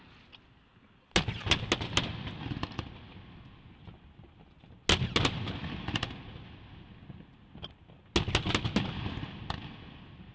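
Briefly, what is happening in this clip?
Aerial fireworks shells bursting.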